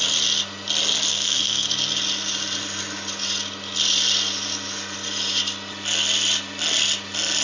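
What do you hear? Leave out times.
Walnut wood being filed or rasped by hand in repeated scraping strokes with short gaps between them, over a steady low hum.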